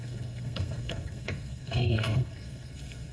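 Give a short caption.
Freshly added sliced onion sizzling as it fries in hot oil in a skillet, stirred with a wooden spoon.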